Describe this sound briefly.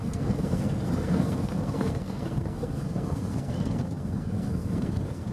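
Steady low rumble of a car's engine and tyres on a rough, snow-covered mountain track, heard from inside the cabin.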